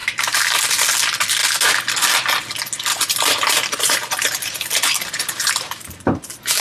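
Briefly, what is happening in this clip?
Foil wrapper of a Topps baseball card pack crinkling and tearing as it is ripped open by hand.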